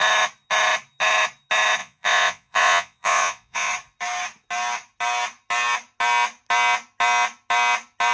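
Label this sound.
fire alarm horn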